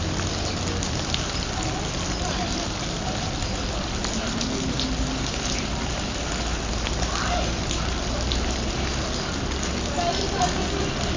Gyumri, Arménie - Rain
A quite strong rain, falling on a roof and after, seeping into the forest.
Armenia, September 2018